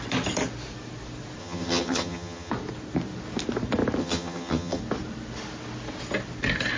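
Light metallic clicks and clinks of lock-picking tools and a small lock cylinder being handled, scattered throughout, with a denser cluster of clinks near the end as the cylinder is taken out of its clamp.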